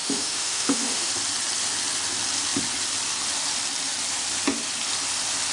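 Beef patties and hamburger buns sizzling steadily in hot oil in an electric pizza pan, with a few short knocks of a metal spatula against the pan as the buns are moved.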